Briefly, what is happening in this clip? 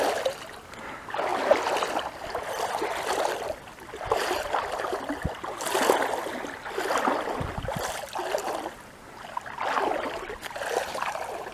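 Paddle strokes through river water.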